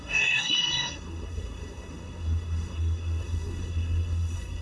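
A domestic cat meows once, a single call about a second long, slightly arching in pitch, shortly after the start. A low rumble follows later on.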